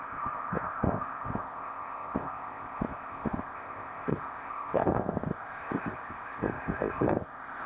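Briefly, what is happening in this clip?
Class 158 diesel multiple unit's engines running steadily as it draws slowly into the platform.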